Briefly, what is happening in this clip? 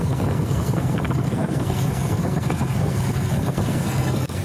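Boat's engine running steadily underway, a low drone under a constant rushing noise.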